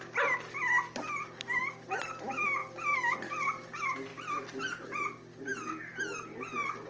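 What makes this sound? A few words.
puppy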